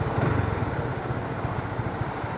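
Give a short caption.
Manual-clutch motorcycle engine running as the bike rides at low speed.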